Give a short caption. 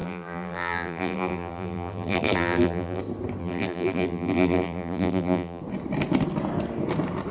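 Toy cars and plastic building blocks being handled and pushed about on a wet plastic tray: scattered clicks and knocks.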